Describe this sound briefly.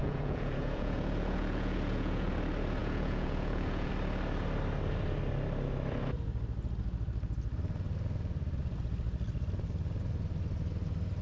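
Ski-Doo snowmobile engine running under way, with the rush of track and wind noise.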